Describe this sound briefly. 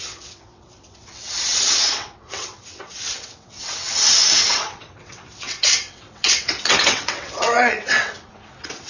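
A man breathing hard through a set of barbell bench press reps.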